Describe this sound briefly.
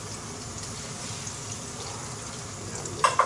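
Oil sizzling steadily in a kazan as mushrooms fry.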